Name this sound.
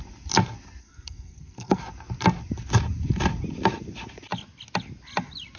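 knocking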